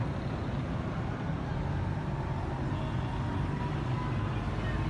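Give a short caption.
Busy city street traffic: car, motorcycle and auto-rickshaw engines running steadily close by, with people's voices mixed in.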